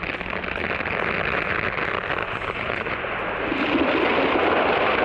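A large felled tree coming down: a loud rushing, crashing noise of the trunk and crown going through the air and branches, building towards the end.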